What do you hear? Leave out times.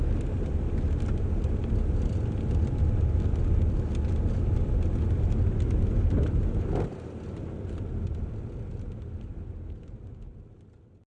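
Car driving on a wet road, heard from inside the cabin: a steady low rumble of engine and tyre noise with a hiss from the wet tarmac and a few light knocks.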